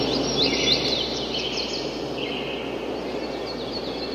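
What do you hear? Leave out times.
Small birds chirping in quick repeated bursts over a steady rush of flowing water, like a nature-sound background track.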